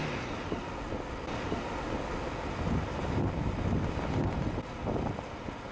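Honda CRF250L dual-sport motorcycle riding at road speed, heard through a handlebar-mounted dash cam's microphone: mostly wind rush and buffeting over the mic, with the engine running beneath it. Several louder gusts thump through the middle.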